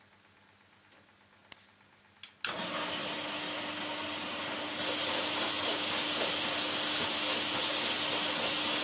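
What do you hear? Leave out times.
Front-loading washing machine taking in water for a rinse: after two short clicks, the inlet valve opens with a sudden hiss of rushing water over a steady hum.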